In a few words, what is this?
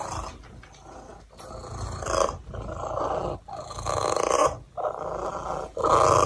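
cat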